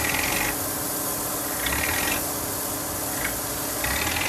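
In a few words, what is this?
boat engine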